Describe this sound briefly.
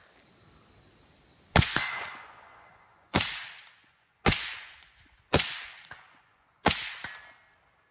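Suppressed rifle firing through a DDC Enticer S suppressor.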